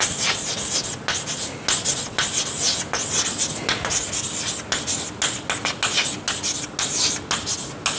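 Chalk writing on a blackboard: a quick, irregular run of faint taps and scratches as the chalk strokes go down, a few each second.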